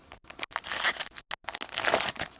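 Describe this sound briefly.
Hands tearing open and crinkling the wrapper of a 2019 Allen & Ginter trading card pack.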